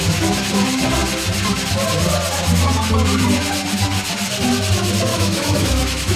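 Hand block sanding of Bondo body filler on a car's rear quarter panel: a long sanding block with sandpaper rubbed back and forth in quick, continuous strokes, levelling the filler before 2K primer.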